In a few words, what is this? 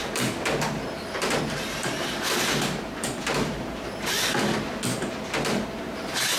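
electric drill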